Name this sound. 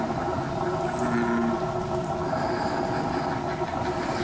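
animal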